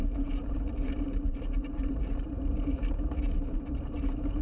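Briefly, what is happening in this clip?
Steady rumble of a bicycle rolling over brick paving, picked up by a camera mounted on the bike, with a constant low hum under it.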